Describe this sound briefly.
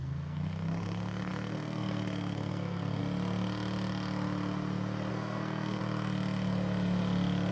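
Square-body pickup truck's engine held at high revs in a long burnout, tires spinning.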